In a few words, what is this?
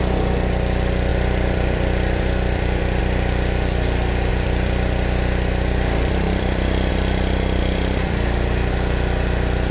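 pressure washer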